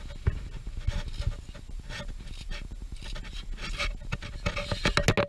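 Polar bear's paw and claws scraping and knocking on steel diamond-plate stair treads, with a run of loud knocks about five seconds in, after which the sound cuts off suddenly.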